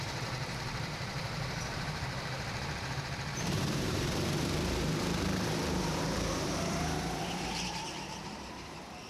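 A grid of petrol go-kart engines idling together. About three seconds in they get louder as the karts rev and pull away from the start, with one engine's pitch rising before the sound fades off.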